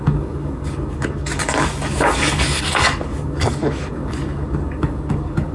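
Rustling and soft taps of a hand moving over the paper pages of a large book, over a low steady hum, with the loudest rustles about one and a half to two and a half seconds in.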